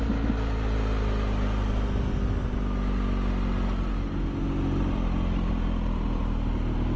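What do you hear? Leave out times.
BMW R nineT's flat-twin engine running as the bike rides along.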